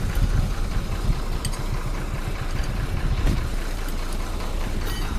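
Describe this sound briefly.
Tractor engine idling with a steady low rumble.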